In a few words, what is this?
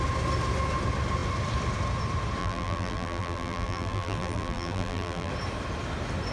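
train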